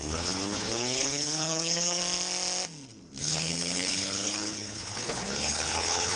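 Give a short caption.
Compact demolition derby car's engine, heard from inside the stripped cabin, revving up and falling back over and over as the throttle is worked, with a few brief drops when it is let off.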